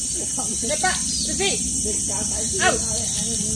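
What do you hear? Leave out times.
Soft voices talking over a steady high-pitched chorus of insects.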